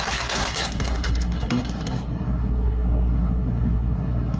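Plastic shaker bottle of pre-workout and creatine being shaken hard, rattling in quick clicks for the first second or so. About two seconds in comes a single sharp click.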